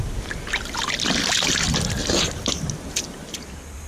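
Water sloshing and splashing in a run of short splashes, then a couple of light clicks near the end.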